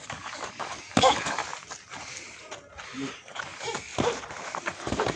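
Sparring boxers' feet shuffling and scuffing on bare dirt, with scattered knocks from gloved punches; the sharpest knock comes about a second in.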